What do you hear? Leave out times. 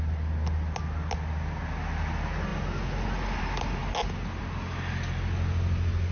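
A steady low engine-like hum.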